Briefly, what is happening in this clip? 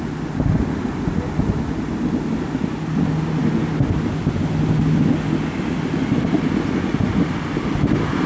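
Distant aerial fireworks.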